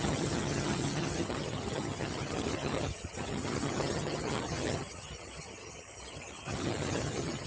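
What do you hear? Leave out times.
Aluminium pressure cooker whistling: steam hisses loudly from under the weight valve, surging and easing as the cooker vents at full pressure. These are the whistles that are counted to time the cooking.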